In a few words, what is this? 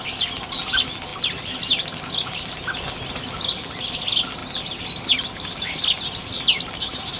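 songbird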